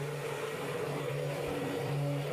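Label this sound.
blender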